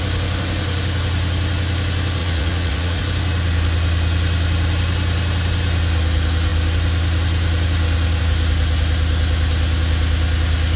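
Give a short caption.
2010 Dodge Challenger SRT8's 6.1 L Hemi V8 idling steadily through its stock exhaust, with a deep, even low rumble.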